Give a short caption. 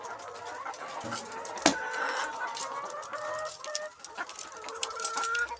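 A flock of caged laying hens clucking, many birds calling over one another.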